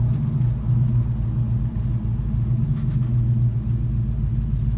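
Small-block Chevy V8 of a 1977 Chevrolet C10 running through Flowmaster Hushpower HP-2 mufflers while cruising slowly, heard from inside the cab as a steady low drone.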